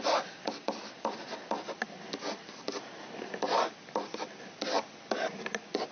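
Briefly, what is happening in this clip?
Light, irregular taps and scratches of a stylus writing on a tablet surface.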